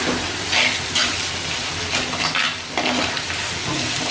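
Chopped onions sizzling in hot oil in a clay pot, stirred with a metal spoon that scrapes against the pot in several short strokes.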